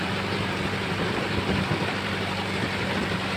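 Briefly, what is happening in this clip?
Compact farm tractor's engine running at a steady speed as the tractor drives through mud.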